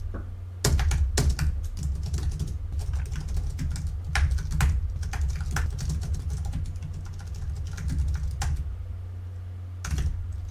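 Typing on a computer keyboard: irregular runs of keystroke clicks with short pauses, over a low steady hum.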